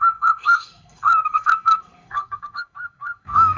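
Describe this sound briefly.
Female zebra dove (perkutut) cooing in repeated phrases of rapid staccato notes, with short pauses between phrases.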